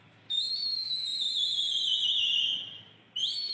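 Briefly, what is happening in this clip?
A person whistling loudly.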